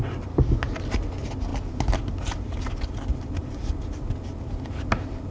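A stack of trading cards handled and thumbed through by hand: faint rustling with light clicks of card edges, and one sharper click about four and a half seconds in.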